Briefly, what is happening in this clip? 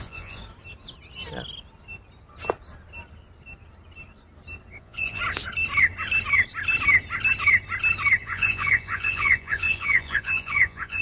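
Grey francolin (teetar) calling.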